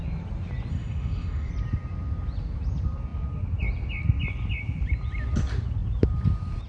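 Small birds chirping over and over in the background, including a quick run of about six chirps some three and a half seconds in, over a steady low rumble. A few sharp clicks come near the end.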